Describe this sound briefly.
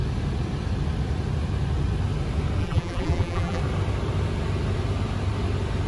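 Steady drone of a Cessna 172's piston engine and propeller in cruise, heard inside the cabin, a low even hum with no change in pitch.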